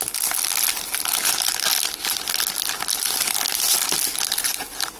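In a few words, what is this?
plastic bag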